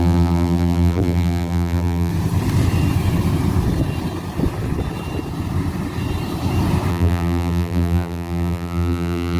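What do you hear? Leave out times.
Rice combine harvester running steadily as it cuts through the field, a continuous engine drone with a few faint knocks.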